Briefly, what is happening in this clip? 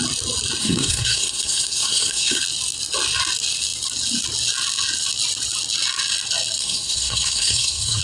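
Electric arc welding on steel: the arc's steady crackling sizzle as a weld is run.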